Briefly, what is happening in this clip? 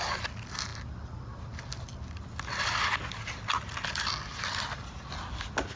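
Eating sounds as a tiramisu is being eaten: chewing and scraping.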